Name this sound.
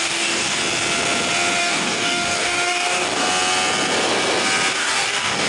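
motorcycle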